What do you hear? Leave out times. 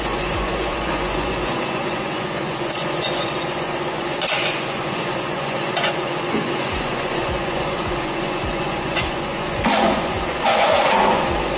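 A steady electric motor hum from a workshop machine, with a few light metal knocks.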